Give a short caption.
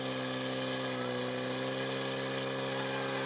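Portable fire pump's engine running at high revs, pumping water out through the hoses to the nozzles.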